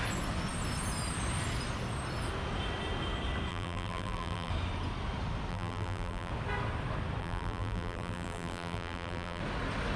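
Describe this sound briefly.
Busy street traffic: buses, auto-rickshaws and motorbikes running past with a steady engine rumble, and a few short horn toots.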